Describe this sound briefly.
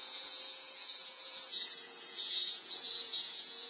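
Angle grinder with a thin cut-off disc cutting notches into a steel knife blank in short strokes.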